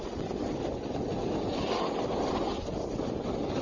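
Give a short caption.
Steady rushing noise of fast sliding down packed snow, with wind buffeting the microphone.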